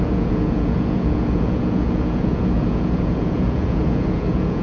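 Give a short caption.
Scania K230UB bus's rear-mounted diesel engine and ZF automatic gearbox under way, heard from the rear seats of the passenger saloon: a steady low drone with whining tones that slowly rise in pitch.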